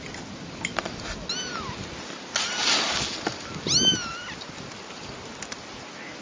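Kitten meowing twice: two short, high-pitched meows that rise and fall in pitch, about a second and a half and three and a half seconds in. Between them comes a loud burst of noise lasting under a second, and a few light clicks.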